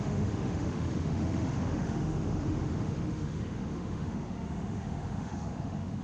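Steady low rumbling noise with no clear rhythm or pitch, with a few faint high chirps about five and a half seconds in.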